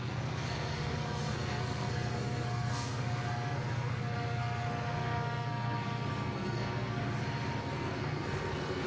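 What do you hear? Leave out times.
A mixed freight train rolling past on the track: a steady, loud low rumble of wheels on rail, with thin high-pitched wheel squeals coming and going and a few brief clicks.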